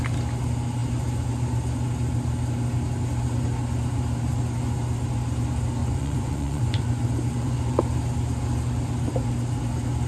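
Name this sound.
electric motor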